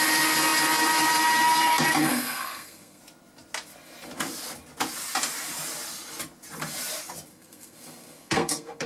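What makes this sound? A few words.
electric screwdriver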